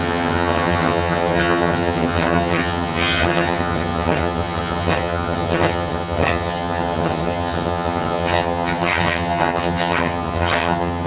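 Narrow-gauge steam tank locomotive running light at low speed, with steam hiss and the wheels clicking and knocking irregularly over rail joints and points. A brief high squeal comes about three seconds in.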